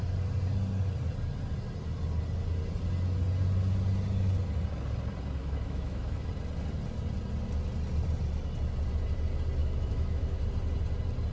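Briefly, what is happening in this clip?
Engine and tyre noise heard from inside a vehicle's cabin while driving on a rain-wet road.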